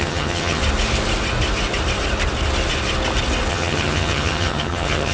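Hand-cranked winch on a portable sawmill being wound, clicking as it reels in its cable and drags a heavy log up the loading ramps onto the mill, over a steady low rumble.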